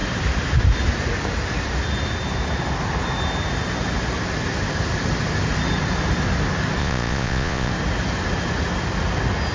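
Steady low outdoor background rumble, with one brief low thump about half a second in.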